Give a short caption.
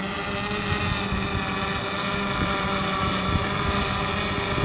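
DJI Phantom 4 quadcopter's propellers whining as it descends to land, the rotor pitch wavering up and down and the sound growing louder as it comes closer.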